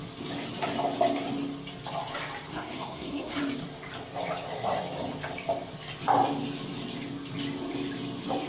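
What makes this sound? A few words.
sink tap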